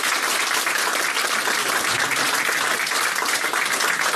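Audience applauding, many hands clapping at once, easing off slightly near the end.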